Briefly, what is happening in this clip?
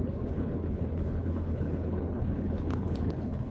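Cabin noise of a Mitsubishi Pajero Sport with its 2.4-litre diesel, cruising at motorway speed: a steady low drone of engine and tyre noise.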